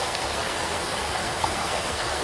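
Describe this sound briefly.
Steady running-water ambience like a flowing stream, an even rushing hiss, with a few faint short chirps now and then.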